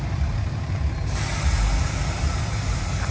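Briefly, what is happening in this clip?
A truck engine running with a deep, uneven low rumble.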